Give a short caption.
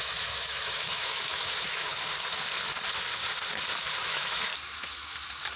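Ribeye steak sizzling in hot fat in a frying pan, with a few clicks of a wooden spatula.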